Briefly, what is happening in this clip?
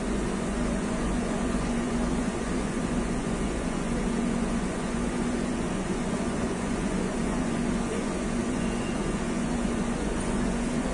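Steady hum of a Madrid Metro Line 2 train standing at a platform with its doors open, heard from inside the carriage, with a low steady tone in it.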